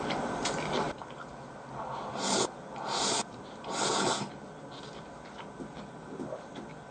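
Cold ramen noodles (hiyashi chuka) slurped into the mouth three times in quick succession, each slurp a loud airy hiss lasting under a second. Soft chewing follows.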